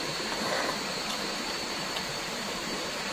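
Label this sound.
water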